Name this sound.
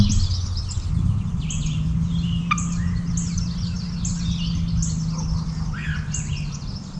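turkey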